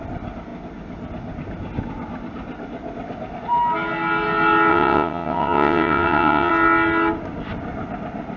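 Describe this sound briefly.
Multi-tone horn of an Indian Railways WDM3A diesel locomotive.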